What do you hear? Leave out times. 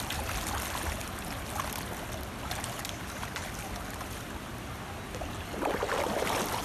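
Water flowing and splashing in a trout hatchery raceway.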